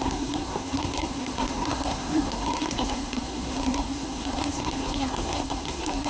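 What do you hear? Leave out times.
Typing on a computer keyboard: a quick, irregular run of key clicks, with a steady low hum underneath.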